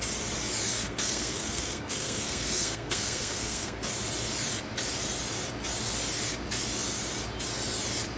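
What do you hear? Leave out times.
Aerosol rattle can spraying red automotive paint.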